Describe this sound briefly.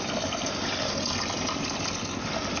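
Boiled water pouring in a steady stream from a stainless-steel kettle into a pot of dry bulgur.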